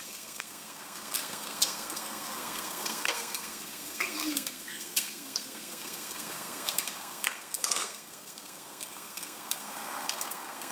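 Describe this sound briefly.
Pork pieces frying in their own rendered fat in a skillet, a steady sizzle.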